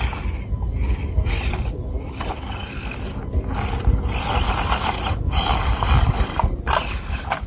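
Axial SCX24 micro RC crawler climbing rock, its small electric motor and gears whirring, with scattered clicks and scrapes of the tires and chassis on the stone. A steady low rumble of wind on the microphone runs underneath.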